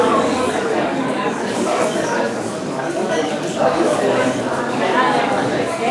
Köpenicker Allee, Berlin, Deutschland - Canteen Mensa KHSB
Lunchtime at University, Olympus LS 5